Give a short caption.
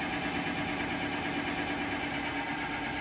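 Tractor engine running steadily, driving a PTO-mounted tree shaker through its shaft while the shaker's clamp grips a tree trunk.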